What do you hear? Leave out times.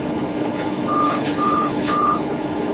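Alstom Citadis 302 tram giving off a steady electrical hum.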